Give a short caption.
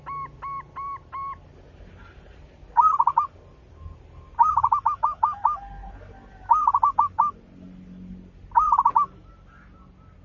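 Zebra dove (perkutut) cooing.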